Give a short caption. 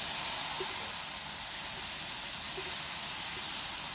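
Hot milk in a steel pot sizzling and bubbling as ghee-fried vermicelli and nuts are tipped into it.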